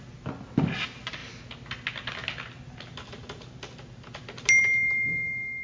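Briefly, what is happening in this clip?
Typing on a laptop keyboard: quick, irregular key clicks.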